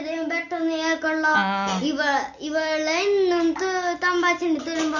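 A child singing in a high voice, holding one note after another with small slides in pitch and a short break about two and a half seconds in.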